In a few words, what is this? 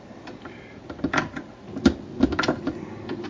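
wrench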